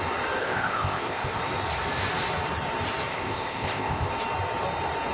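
Loud, steady outdoor background noise: a continuous hiss over a fluctuating low rumble, with a thin constant high tone and no distinct event.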